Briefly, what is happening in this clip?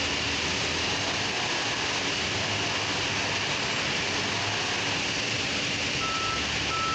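Wheel loader's diesel engine running under load.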